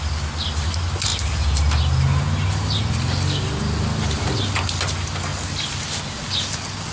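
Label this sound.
camera handling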